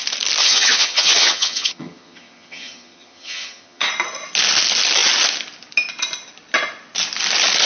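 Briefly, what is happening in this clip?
Kitchen food-prep handling sounds.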